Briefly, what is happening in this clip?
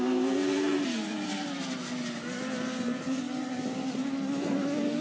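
Race car engines running hard on a dirt track, the pitch climbing and dropping again and again as the cars accelerate, lift off and change gear.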